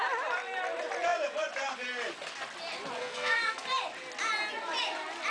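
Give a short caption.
Several young children shouting and calling out in high voices, overlapping one another without a break.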